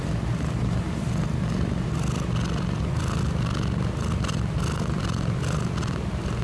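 Black Manx kitten purring steadily, a low, even rumble close to the microphone, with faint rustling from about two seconds in.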